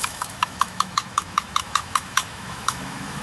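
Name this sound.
tongue click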